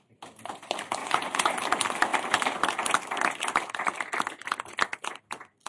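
A roomful of people applauding, starting about half a second in and dying away near the end.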